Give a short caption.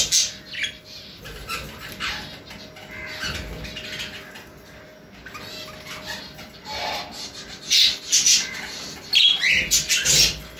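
Caged budgies and cockatiels chirping and chattering in bursts.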